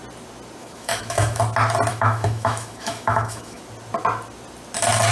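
Chef's knife working through a raw chicken wing joint on a wooden cutting board: a run of short, sharp knocks and clicks as the blade rocks on its tip and presses through cartilage and soft bone, starting about a second in, with a louder knock near the end as it cuts through.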